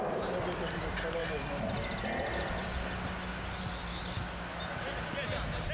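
Voices calling out across a football pitch during play, with short shouts near the start and again about two seconds in, over a steady low hum and open-air background noise.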